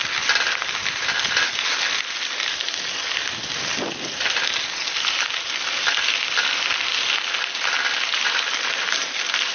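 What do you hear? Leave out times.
Bicycle tyres rolling over a gravel trail, giving a steady crackling hiss with scattered small clicks and rattles.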